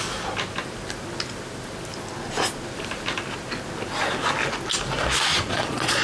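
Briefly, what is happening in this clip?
Disposable wooden chopsticks scraping and clicking against a plastic takeout bento container, shovelling up the last of the rice.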